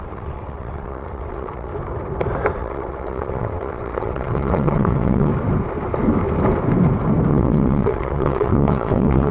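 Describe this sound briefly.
Wind buffeting the microphone as a bicycle rolls over a dirt trail, with tyre noise and a few sharp clicks and rattles over bumps.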